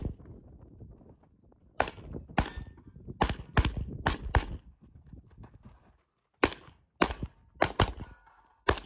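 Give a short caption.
Rapid gunshots fired in several quick strings, roughly twenty in all, with short gaps between the strings. This is a competitor shooting a timed practical-shooting stage.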